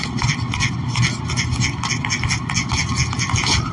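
Quick clicking taps of a finger typing a long string of digits on a smartphone's on-screen keyboard, several taps a second, stopping just before the end.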